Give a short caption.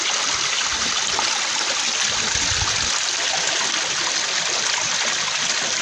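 Small mountain stream running low, trickling over stones: a steady watery hiss.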